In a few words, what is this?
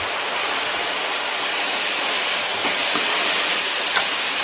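hiss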